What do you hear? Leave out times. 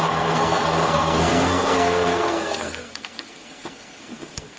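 Small milling machine running steadily while an end mill cuts metal bar stock.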